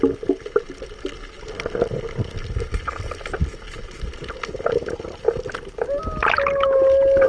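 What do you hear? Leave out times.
Underwater sound picked up by a diver's camera on a reef: an irregular crackle of small clicks and knocks over bubbling water.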